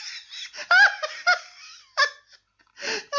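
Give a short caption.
Hearty laughter in rapid bursts, coming in several fits with short pauses between them, used as a comic laugh effect.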